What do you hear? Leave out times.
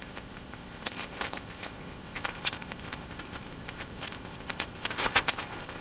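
Irregular small clicks, taps and knocks of plastic and metal parts being handled and fitted by hand as a VCR tape-deck mechanism is reassembled.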